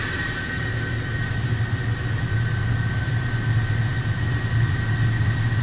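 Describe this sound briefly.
MiG-31BM's twin Soloviev D-30F6 turbofan engines running as the interceptor taxis.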